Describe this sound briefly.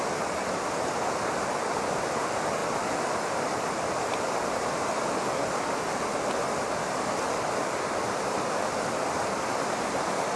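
Shallow stream running steadily over rocks, with water spilling through a small riffle.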